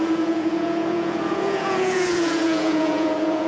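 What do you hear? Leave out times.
Grand-Am sports race cars passing one after another on a wet circuit at the restart. Each car's engine note falls in pitch as it goes by, about ten passes in all.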